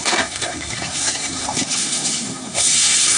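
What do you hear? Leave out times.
Cooking clatter: a few sharp clinks and knocks of a spatula and utensils against a wok and counter.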